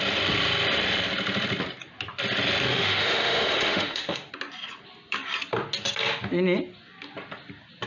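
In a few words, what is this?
sewing machine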